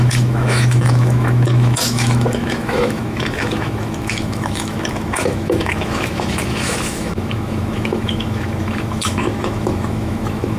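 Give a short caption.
Close-up eating sounds of chicken in spicy tomato sauce eaten by hand: irregular wet smacks of chewing, biting and finger-licking.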